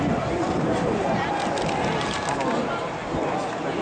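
Indistinct talking among a group gathered close together, with no words clear enough to make out.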